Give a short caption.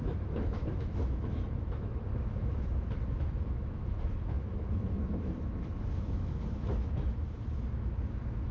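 Hankyu 7000 series electric train running, heard from inside the lead car: a steady rumble of wheels on rail with occasional clicks as the wheels pass over rail joints.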